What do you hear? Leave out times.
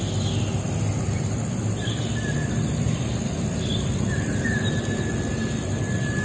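Swamp ambience: a steady high insect drone over a low wind rumble.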